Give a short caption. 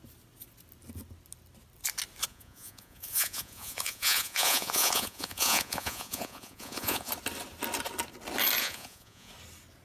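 Pennies (Lincoln cents) clinking against each other and a wooden tabletop as a roll is laid out and the coins are spread apart by hand. The clinks come in bursts of rapid taps.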